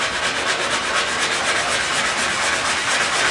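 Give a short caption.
Hand sanding with a fine-grit sanding block, rubbed back and forth over cured Bondo body filler on a Suzuki GS550 gas tank to bring the filled dent flush. The scratching is steady.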